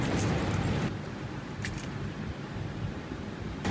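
Low outdoor background rumble that drops to a quieter hum about a second in, with two short clicks just before the middle.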